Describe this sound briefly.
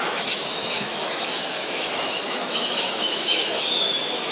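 Many caged show birds chirping and squawking in short, sharp high calls over the steady murmur of a crowd.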